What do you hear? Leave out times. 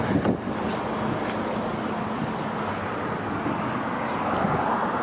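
Volkswagen Jetta's front door opened by its outside handle.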